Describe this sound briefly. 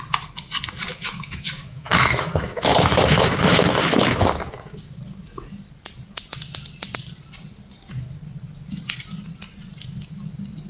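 Hands opening and handling plastic packaging and small plastic toys: two louder spells of rustling and crinkling.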